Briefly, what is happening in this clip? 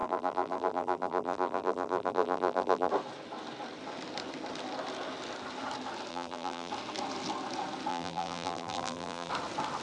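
Bachmann 9F model steam locomotive's Loksound 5 sound decoder, playing Jamie Goodman's steam sound through a megabass speaker: rapid, even exhaust chuffs.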